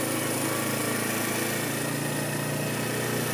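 Four-wheeler (ATV) engine running steadily under load as it drags a log on a tow strap.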